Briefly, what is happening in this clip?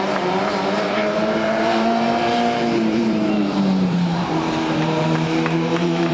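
Formula Student race car's engine running hard on the track.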